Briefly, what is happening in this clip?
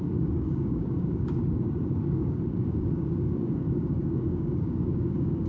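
Steady, even cabin rumble inside a Boeing 737 MAX 8 in flight: its CFM LEAP-1B engines and the airflow heard from a window seat.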